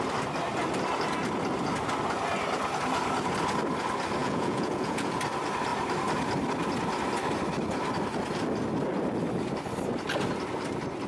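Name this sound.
traction engine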